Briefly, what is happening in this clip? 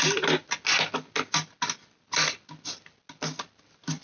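Irregular clicking and ticking of a Torx screwdriver working small screws into the plastic housing of a Dyson Cinetic Big Ball vacuum's cyclone unit, with the plastic parts knocking as the unit is turned in the hands. The clicks come in quick runs with short pauses between.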